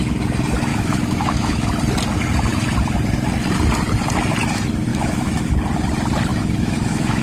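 Wooden push-weeders sloshing through the water and mud of a flooded rice paddy as they are shoved back and forth to tear up weeds and loosen the soil, with small splashes and knocks over a steady low hum.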